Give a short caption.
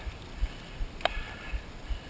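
Mountain bike rolling over a rough gravel dirt road, heard from a camera on the handlebars: a steady run of low thumps from the bumpy surface.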